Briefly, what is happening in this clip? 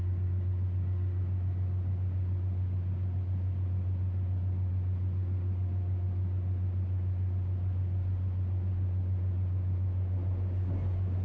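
Class 142 Pacer diesel railbus heard from inside its passenger saloon while under way: the underfloor diesel engine and running gear make a loud, steady low drone.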